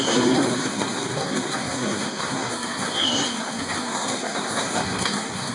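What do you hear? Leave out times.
Steady, faint hiss like light rain.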